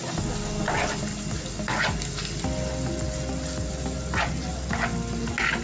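Metal spoon stirring freshly microwaved mutton keema in a plastic bowl: a moist mixing sound with several sharp clicks as the spoon knocks and scrapes against the bowl.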